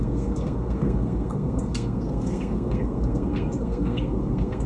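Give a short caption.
A person eating: faint chewing and mouth sounds, with scattered small clicks and taps of a plastic fork against a plate over a steady low hum.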